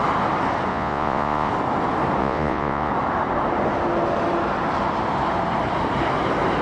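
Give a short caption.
Steady motorway traffic noise: lorries and cars passing at speed, tyre noise on the road surface, with a few brief engine hums from passing lorries.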